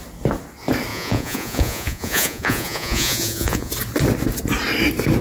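Irregular light clicks and knocks over soft rustling: handling noise from someone moving about and shifting the camera close to the microphone.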